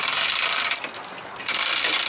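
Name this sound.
chain hoist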